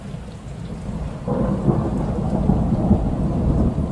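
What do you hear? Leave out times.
Steady rain with a long roll of thunder.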